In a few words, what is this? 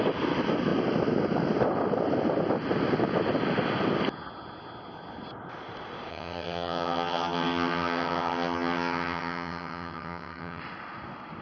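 jet airliner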